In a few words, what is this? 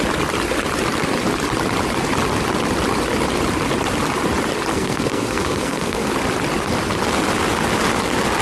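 rain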